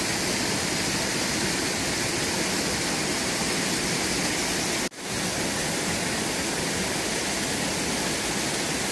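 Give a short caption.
Steady rush of water falling down Chōji Falls, a partly frozen waterfall, as an even hiss.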